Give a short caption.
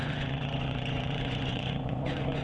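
V-twin cruiser motorcycle running steadily at cruising speed, with heavy wind rushing over the microphone.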